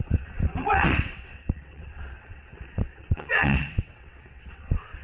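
Power low kicks smacking into a handheld Muay Thai leg-kick pad, twice, about a second in and again about three and a half seconds in, each a sharp slap with a shouted effort. Short low thuds of bare feet and pad between the strikes.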